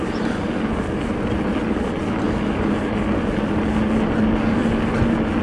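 Rockrider E-ST 900 electric mountain bike being ridden: a steady low hum from its assist motor over tyre and wind noise, the hum growing a little louder toward the end.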